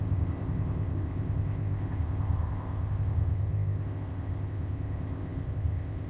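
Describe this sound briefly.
Steady rumble of an electric regional train running at speed, heard from inside the passenger carriage, with a faint high steady tone above it.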